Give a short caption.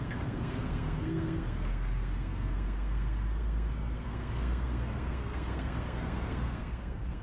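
Street traffic noise from passing cars and motorbikes.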